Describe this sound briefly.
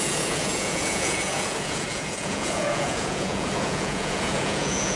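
Double-stack container train's well cars rolling past on curved track: a steady rumble of steel wheels on rail.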